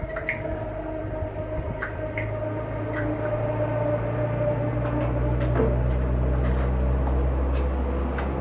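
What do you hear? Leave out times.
Scattered clicks and knocks of plastic and metal parts as an electric rice cooker's switch assembly is handled and its bottom cover fitted back on, over a steady low background hum.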